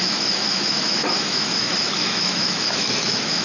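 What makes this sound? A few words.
mouse click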